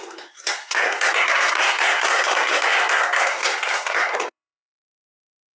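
A small group of people clapping their hands in applause. It starts about a second in and cuts off suddenly.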